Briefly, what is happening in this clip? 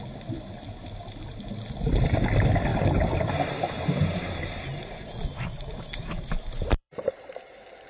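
Scuba diver breathing through a regulator underwater.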